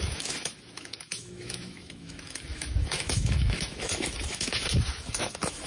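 Leaves and twigs rustling and snapping as someone pushes through dense undergrowth: an irregular run of crackles and clicks that gets busier and louder about two and a half seconds in.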